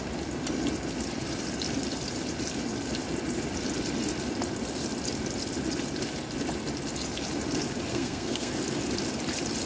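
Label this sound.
water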